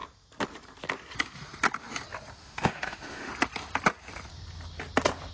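Skateboard on smooth concrete: urethane wheels rolling, with a string of sharp wooden clacks from tails popping and boards landing during flat-ground flip tricks.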